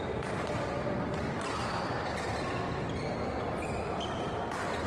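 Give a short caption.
Badminton rally: irregular sharp racket strikes on the shuttlecock and short high squeaks of shoes on the court mat, with an echoing hall background.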